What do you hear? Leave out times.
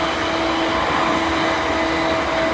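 Running sound inside an E231 series 1000-number electric commuter train's motor car: steady rumble of wheels on rail with a whine from the traction equipment that holds one pitch throughout.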